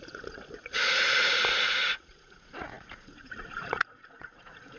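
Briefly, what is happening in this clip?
Scuba diver breathing underwater through a regulator.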